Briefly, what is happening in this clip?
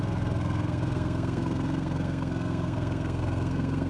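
6.5 hp Predator single-cylinder four-stroke engine pushing a small boat, running steadily at an even throttle.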